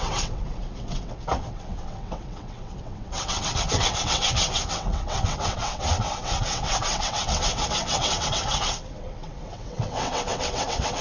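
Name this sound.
sanding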